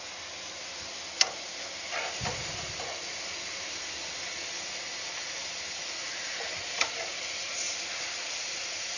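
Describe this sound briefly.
Guar beans (cluster beans) sizzling with a steady hiss in a pot over a gas flame, while a steel spoon scrapes the pot to serve them.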